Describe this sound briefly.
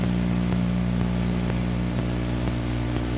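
Steady electrical hum with hiss on an old home-video tape's sound track.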